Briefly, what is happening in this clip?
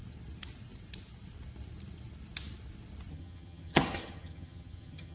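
Wood fire crackling in a fireplace: scattered small snaps over a low rumble.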